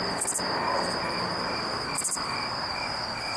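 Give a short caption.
Insects chirping in a continuous fast high trill.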